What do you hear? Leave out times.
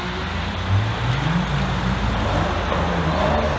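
Ford Mustang V8s, a Shelby GT500 among them, accelerating hard one after another: the engine note climbs and drops back at each gear change.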